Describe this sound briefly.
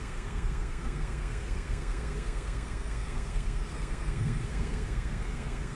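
Electric hair clippers and a T-blade trimmer buzzing as they cut short hair and shave a line design into the side of the head.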